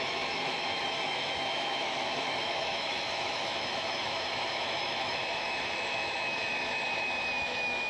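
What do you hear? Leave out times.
A drill spinning a tube roller inside a steel boiler tube end, expanding the tube to seal it into the tube sheet: a steady high whine.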